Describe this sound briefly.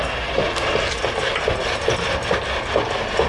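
Motorhome roller awning being wound out with a hand crank.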